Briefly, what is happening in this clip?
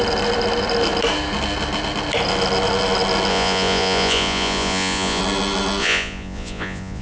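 Induction coil powering a cathode ray tube, running steadily with a hiss and a few sharp clicks.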